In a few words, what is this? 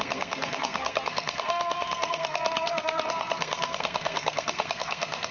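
gel blaster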